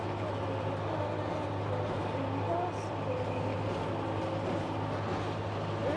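Bus cabin noise while riding: a steady low engine drone under even road rumble.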